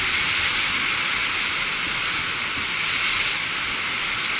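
Heavy surf breaking on rocks and sea stacks below: a steady, hissing rush of white water.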